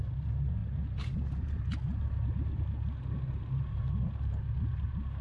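50 hp outboard motor running steadily, with two sharp clicks about a half and one and a half seconds in.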